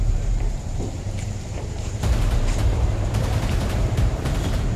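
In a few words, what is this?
street ambience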